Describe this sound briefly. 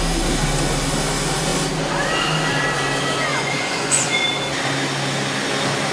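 Factory machinery running with a steady hum.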